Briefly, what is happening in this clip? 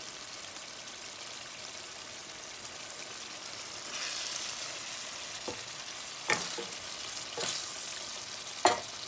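Chicken curry sizzling steadily in an open frying pan as its sauce reduces.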